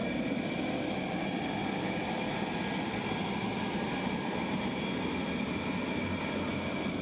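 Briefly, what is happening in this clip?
Jet engine running steadily.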